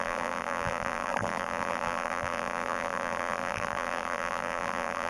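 Steady low electrical hum with faint hiss, broken by one sharp click about one and a half seconds in and a couple of fainter clicks later.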